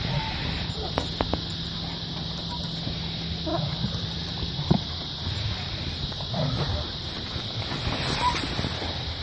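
Swing set in use: short squeaks from the swings and a few sharp clicks of the chains, one louder clack about five seconds in.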